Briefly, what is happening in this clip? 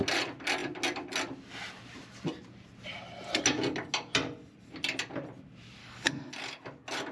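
Half-inch-drive ratchet clicking in several quick runs with short pauses between, as bolts holding the driveshaft are backed out.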